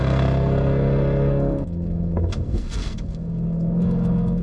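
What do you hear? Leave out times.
Supercharged 6.2-litre HEMI V8 of a Jeep Grand Cherokee Trackhawk with a GtHaus Meisterschaft exhaust, heard from inside the cabin.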